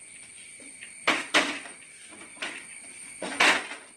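The two steel shutter leaves of a steel door-cum-window frame swung shut together: a few sharp metal clanks, the loudest about one and a half and three and a half seconds in.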